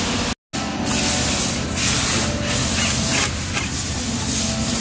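After a brief dropout, a cordless impact wrench runs on the lug nuts of a billet wheel, a steady mechanical noise with a few short breaks.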